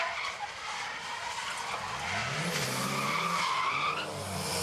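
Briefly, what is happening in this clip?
Drift cars sliding through a corner, engines revving up and down hard while the tyres squeal and skid.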